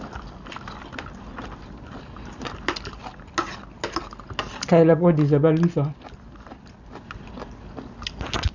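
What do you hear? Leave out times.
Eating sounds at a meal table: metal spoon and fork clinking and scraping on ceramic plates, with chewing, in a string of short clicks and knocks.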